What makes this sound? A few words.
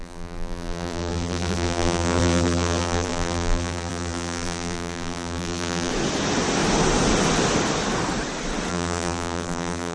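ocean surf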